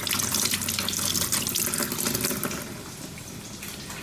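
Kitchen faucet running over a fish fillet held in the stream, water splashing into a stainless steel sink. The splashing dies down about two and a half seconds in.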